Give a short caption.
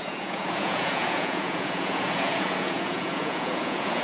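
Outdoor forest ambience.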